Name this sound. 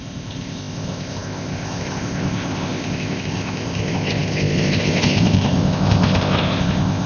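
military vehicle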